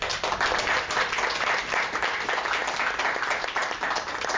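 Audience applauding, starting suddenly and going on steadily as a dense patter of many hands clapping.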